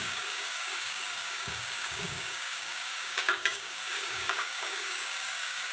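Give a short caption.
Shredded cabbage sizzling steadily in hot oil in a stainless steel wok as it is stir-fried. A metal spatula tosses it, with a few sharp clicks and scrapes against the pan.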